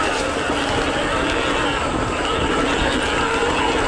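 Riding noise from a Giant Trance E+ Pro 2 electric mountain bike on a dirt trail: a steady rush of wind on the mic and a low rumble of tyres over the ground, with a few small knocks from the bike over bumps.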